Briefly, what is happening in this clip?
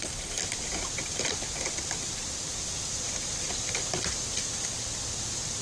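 Irregular soft clicks and crackles of a bobcat stepping over dry logs and leaf litter, over the steady hiss of a trail camera's microphone.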